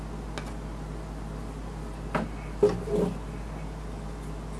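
Light handling clicks and knocks from a KC84 keyboard's PCB and switch plate as they are pulled apart and set down. There is a small knock a little past two seconds in, then a sharper click and a short rattle of knocks near three seconds.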